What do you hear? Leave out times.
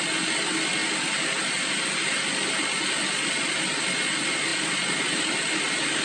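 Hydrostatic pressure-test pump running steadily, an even mechanical noise with no change in level, as it builds water pressure in the hose toward its burst point.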